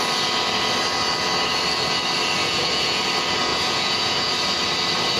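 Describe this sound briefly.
Cookware bottom-turning lathe cutting the base of a spinning metal pot.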